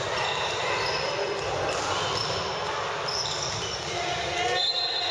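Basketball game in a gymnasium: the ball bouncing on the wooden court, shoes squeaking high and short again and again, and players' voices calling out, all echoing in the hall.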